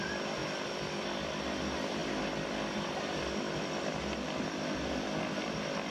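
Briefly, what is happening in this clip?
Beechcraft King Air C90A's twin Pratt & Whitney PT6A turboprops running at taxi power: a steady propeller drone with a thin high turbine whine over it.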